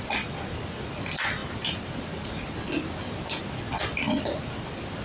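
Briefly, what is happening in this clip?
A person chewing roti and chicken curry eaten by hand: irregular smacking clicks of the lips and mouth.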